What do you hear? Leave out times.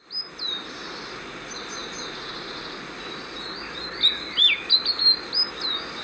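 Black robin singing: a run of short, clear, high notes, a few of them gliding downward, over a steady background hiss.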